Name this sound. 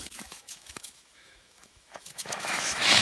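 footsteps in snow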